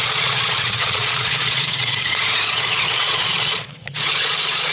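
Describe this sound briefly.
Toy RC off-road cars' small electric motors and plastic gears whirring as their wheels spin over gravel and throw dirt, running in stop-start bursts with many short pauses.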